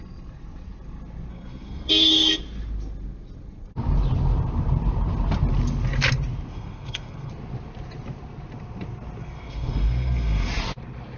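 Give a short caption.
Car dash cam audio of engine and road noise in traffic, changing abruptly as the recording jumps between clips.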